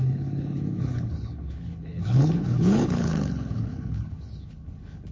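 Fox-body Ford Mustang GT's V8 revved at the tailpipes: two throttle blips, the pitch climbing and falling, the second and loudest about two and a half seconds in, then settling back toward idle.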